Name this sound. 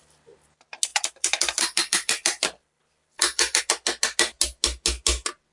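metal parts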